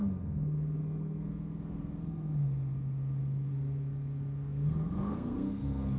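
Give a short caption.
Dodge Challenger R/T's 5.7-litre HEMI V8 heard from inside the cabin while driving.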